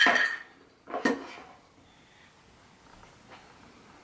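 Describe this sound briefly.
Plastic toy pots, lids and bins knocking and clattering against each other and a tabletop as they are handled.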